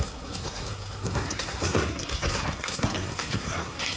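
Hoofbeats of a ridden horse on the soft dirt footing of an arena, a run of irregular dull thuds that is loudest about two seconds in as the horse passes near.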